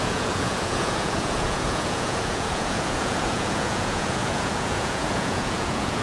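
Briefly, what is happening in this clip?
River rapids and falls rushing over granite ledges, a steady even roar of whitewater.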